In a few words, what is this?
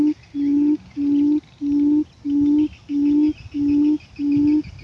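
quail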